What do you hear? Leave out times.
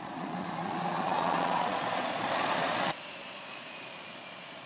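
F/A-18F Super Hornet twin jet engines running with a steady whine.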